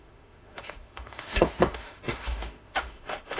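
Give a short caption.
Hands handling EPP foam model aircraft parts.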